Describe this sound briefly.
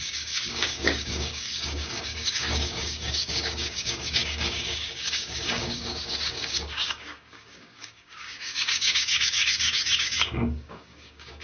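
Sandpaper rubbed by hand over a knife handle in quick strokes.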